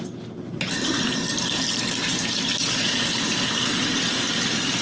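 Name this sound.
water tap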